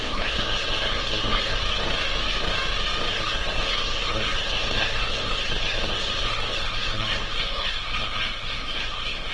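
1967 Camaro's 350 V8 being turned over on the starter motor without firing, a steady mechanical churn, cranked to pump fuel up through the line into the filter.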